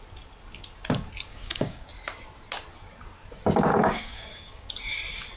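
Hands handling a small piece of duct tape and a pair of scissors on a desk: scattered light clicks and rustles, with a louder knock about three and a half seconds in.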